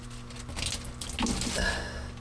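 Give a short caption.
Hands working the clamp and rubber drain cap off the exhaust manifold drain port of a GM 5.7 L marine engine, with small clicks and scrapes.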